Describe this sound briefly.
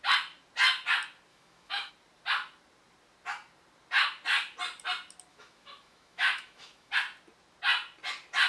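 Dog barking.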